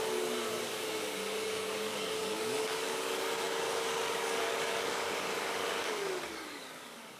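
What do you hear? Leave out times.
Hoover bagless upright vacuum cleaner running with a steady motor whine, its sound wavering as it is pushed back and forth over a rug.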